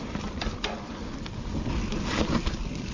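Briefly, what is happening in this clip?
Mountain bike descending a dirt singletrack: knobby tyres rolling over dirt and small stones, with frequent rattles and clicks from the bike, over a steady low rumble of wind on the microphone.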